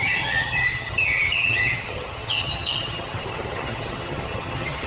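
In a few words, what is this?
knife chopping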